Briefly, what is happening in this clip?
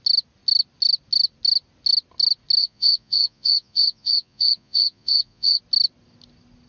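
Cricket (jangkrik) chirping.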